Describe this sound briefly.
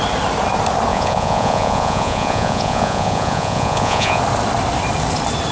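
A flock of gulls calling from the shore.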